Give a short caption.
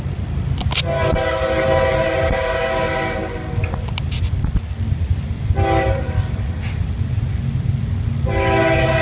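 CSX freight train's diesel locomotive horn sounding a long blast, a short one and another long blast.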